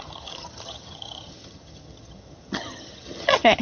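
A woman laughing in short bursts, starting about three seconds in and growing louder toward the end, over a faint quiet background.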